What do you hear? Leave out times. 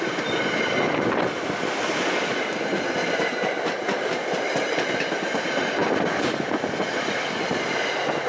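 NJ Transit push-pull passenger train running through the station.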